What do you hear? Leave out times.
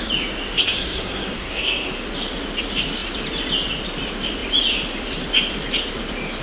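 Background bird chorus: many small birds chirping and singing in quick, high notes throughout.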